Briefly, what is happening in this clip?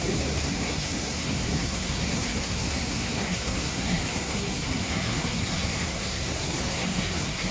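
Plastic film slitting and rewinding machinery running, a steady noisy hum. A low steady hum runs under it in the stretch between two brief dropouts.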